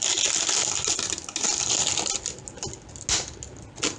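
Clear plastic sleeve crinkling as the rolled diamond-painting canvas inside it is handled, dying away after about two and a half seconds. A sharp tap about three seconds in, the loudest moment, and a smaller one about a second later.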